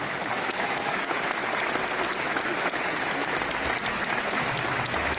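Live audience applauding steadily, a dense, even clapping.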